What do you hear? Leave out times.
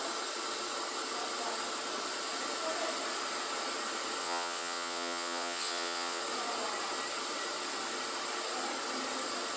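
Steady hissing, whooshing running noise from a tube-processing machine and surrounding factory machinery, with faint steady hums throughout.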